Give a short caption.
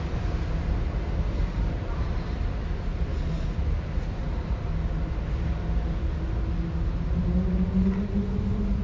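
Steady low rumble of indoor ambience inside a large store.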